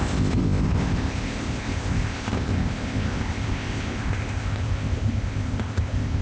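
Heavy rain pouring onto a wet street and pavement: a dense, steady hiss with a deep rumble underneath that swells briefly about half a second in. A low steady hum joins about two seconds in, from a red double-decker bus passing on the wet road.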